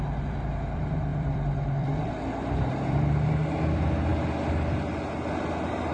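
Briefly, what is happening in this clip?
ACO 460 articulated tractor's ADE V10 twin-turbo diesel engine running under load while pulling a ripper.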